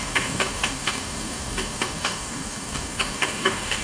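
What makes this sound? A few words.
paintbrush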